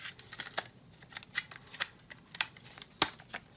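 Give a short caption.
A CPU's clear plastic clamshell being handled and opened: a scatter of sharp plastic clicks and crackles.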